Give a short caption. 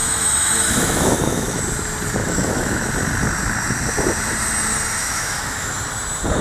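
Electric Align T-Rex 450 Pro RC helicopter's motor and rotors whirring steadily in flight, with strong wind gusting on the microphone now and then.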